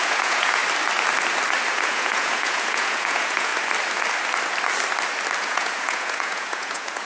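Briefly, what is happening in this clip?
Audience applauding.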